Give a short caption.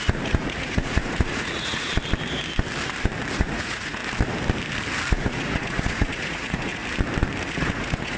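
Fireworks going off without a break: aerial shells bursting overhead in a dense run of bangs and crackles.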